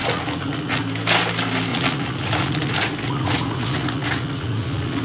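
A plastic bag rustling and crinkling in irregular bursts as crumbled jam-roll cake is shaken and squeezed out into a plastic tub, with a steady low hum underneath.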